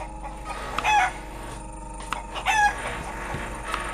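Chicken squawks: two short, loud calls about a second and a half apart, over a steady background hum.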